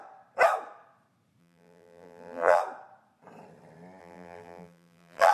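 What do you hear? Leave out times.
Staffordshire bull terrier demand-barking: about a dozen sharp barks, some in quick pairs. Between them come longer grumbling vocal sounds with a wavering, warbling pitch.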